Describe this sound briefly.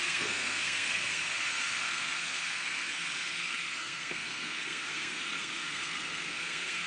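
Electric round-log push saw's circular blade ripping a log lengthwise into boards: a continuous rasping cut over the steady whine of the spinning blade and its motor.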